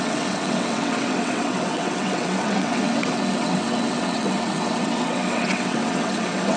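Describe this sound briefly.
Saltwater aquarium equipment running: a steady pump hum under an even hiss of circulating water, with a few faint ticks.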